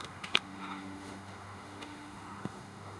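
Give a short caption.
Outdoor ambience of a baseball practice field: a steady low machine-like hum with several sharp knocks.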